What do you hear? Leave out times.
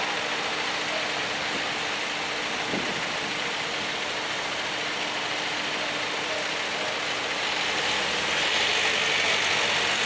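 Car engines idling in a stopped queue with a steady hum.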